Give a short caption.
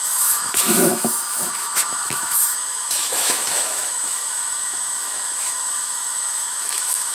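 A steady hiss throughout, with a few soft knocks and rustles of items being handled nearby.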